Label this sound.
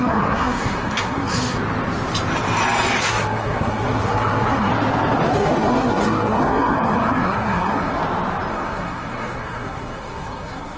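outdoor ambience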